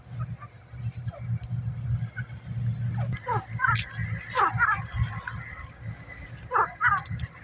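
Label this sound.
francolin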